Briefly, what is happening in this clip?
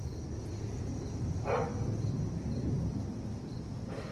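A dog barking in short runs of a few barks.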